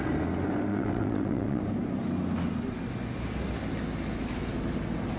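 Engine of a wooden passenger boat running under load as the boat pulls away from the jetty: a steady low drone that steps up in level at the start, with a faint high whine joining about one and a half seconds in.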